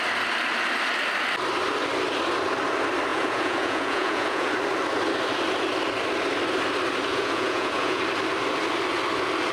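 A pot of fish broth boiling hard: a loud, steady bubbling noise.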